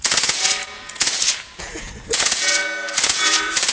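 Suppressed full-auto AR-15 firing short bursts of two to four rounds, about five bursts in all, with a ringing tone hanging after several of them.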